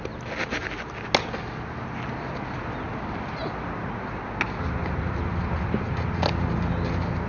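Outdoor ambience with a few sharp smacks of a softball in fielding practice, the loudest about one and a half seconds in, and a low steady rumble in the second half.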